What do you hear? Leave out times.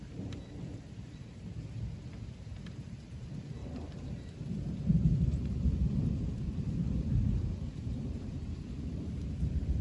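Two long rolls of thunder over steady rain.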